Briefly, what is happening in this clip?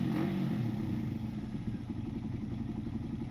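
Motorcycle engine running at idle.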